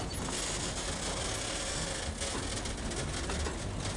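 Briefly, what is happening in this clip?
Covered boxcars of a freight train rolling past, their steel wheels clattering and knocking on the rails over a steady rumble.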